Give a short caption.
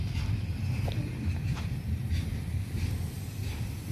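Double-stack intermodal freight train rolling past: a steady rumble of steel wheels on rail, with scattered clanks and clicks.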